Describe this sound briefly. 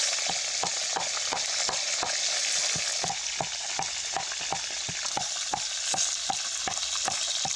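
Duck frying in a metal pot over a wood fire, a steady sizzle throughout.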